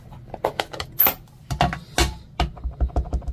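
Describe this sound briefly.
Sharp plastic clicks and clacks of stamping supplies being handled.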